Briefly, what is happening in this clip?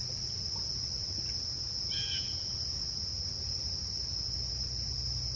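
A steady, high-pitched insect chorus trilling without a break.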